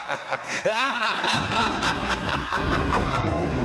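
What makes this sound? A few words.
laughter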